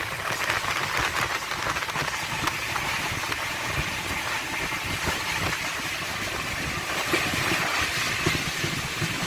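Rajdhani Express coach running fast, heard from the open doorway: a steady rush of wind and wheel-on-rail noise, with sharp clacks scattered through it as the wheels pass over rail joints.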